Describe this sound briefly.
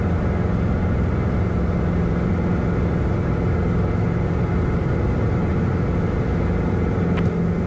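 Piper Malibu's turbocharged six-cylinder Continental engine and propeller at full takeoff power during the takeoff roll.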